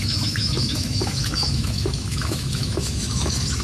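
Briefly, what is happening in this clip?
Outdoor forest-edge ambience: insects keep up a steady high chirring over a low steady rumble, with scattered faint ticks.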